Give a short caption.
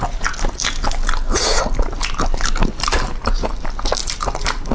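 Close-up eating sounds from a cooked spiny lobster.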